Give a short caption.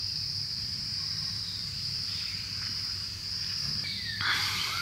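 A steady high-pitched trilling from a chorus of insects, with no break.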